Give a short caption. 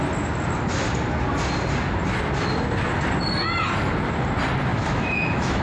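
Goods train of covered freight wagons rolling past: a steady rumble of steel wheels on rail.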